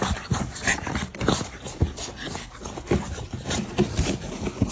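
French bulldog puppy scuffling and rubbing against the carpet as it wriggles on its back: a run of small irregular rubs and soft taps.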